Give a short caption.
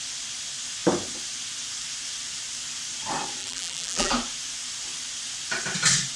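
Chicken strips frying in a pan, a steady sizzling hiss, with scattered clinks and knocks of bowls and utensils being handled now and then.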